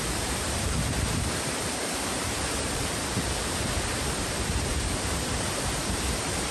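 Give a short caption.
A large waterfall in heavy flow, water pouring and crashing down in a steady, even rush. It is running very strong in this season, enough to throw drenching spray at anyone standing near.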